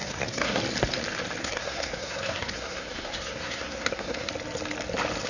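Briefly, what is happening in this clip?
Small boneless chicken pieces deep-frying in a kadai of hot oil on high heat, a steady sizzling with fine crackles, as they are fried until golden for pickle.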